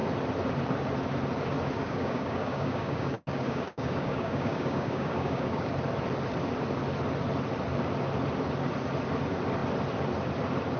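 A steady droning hum with an even rushing noise, like a running machine. The sound cuts out for an instant twice about three and a half seconds in.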